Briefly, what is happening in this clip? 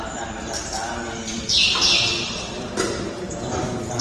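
Buddhist monks chanting together in a low, level-pitched monotone.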